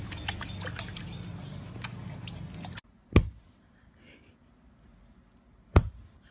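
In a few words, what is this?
water splashing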